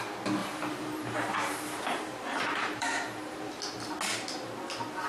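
Light rustling of wires with scattered small clicks of plastic plug-in terminal connectors being handled, and two sharper clicks about three and four seconds in.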